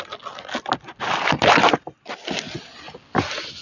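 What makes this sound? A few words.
cat fur rubbing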